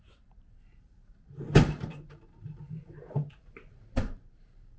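A small fridge door being opened and shut: a loud knock about two seconds in, a few softer knocks, then a second sharp knock near the end.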